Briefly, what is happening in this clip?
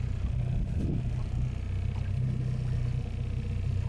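Boat motor running steadily at low revs, a constant low drone.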